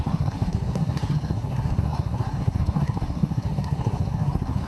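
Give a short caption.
Gasoline go-kart engine idling steadily.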